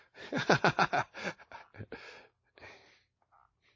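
A man laughing in a quick run of short bursts, tapering into a few breathy exhalations.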